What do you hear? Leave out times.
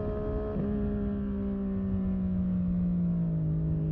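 Yamaha MT-09 SP's three-cylinder engine through an Akrapovic carbon racing exhaust, under way and changing speed.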